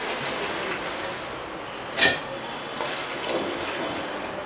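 Soaked whole green moong dal tipped from a bowl into a stainless-steel mixer-grinder jar, with one sharp knock about two seconds in and a couple of fainter taps later.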